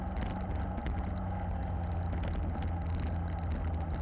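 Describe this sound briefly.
Loud, steady rumble of wind buffeting an action camera's microphone on a road bike at racing speed, mixed with tyre noise on paved and brick road.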